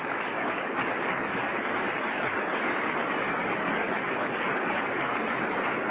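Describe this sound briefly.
Audience applauding steadily.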